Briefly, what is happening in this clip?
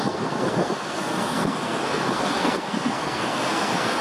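Airbus A320's jet engines at takeoff thrust as it lifts off and climbs away: a steady, rough rumble with hiss.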